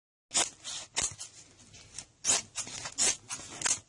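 Scissors snipping through heavy black woven fabric: a run of crisp cuts, about five sharp strokes and a few softer ones over three and a half seconds.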